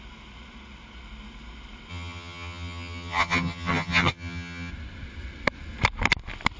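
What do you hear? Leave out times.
Steady rush of air over a glider's canopy in flight.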